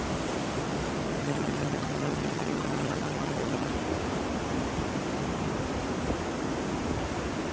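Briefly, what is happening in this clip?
Ocean surf mixed with rain and wind: a steady, dense rushing noise with no single wave crash standing out.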